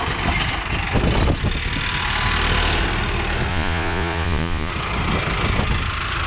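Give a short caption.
Mahindra Arjun Ultra-1 555 DI tractor's diesel engine running at full throttle, heard close up from beside the driver's seat.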